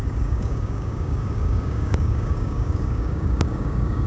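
Steady ride noise from a TVS Raider 125 cruising along a road: heavy wind rumble on the microphone over the running single-cylinder engine. A few faint ticks are heard.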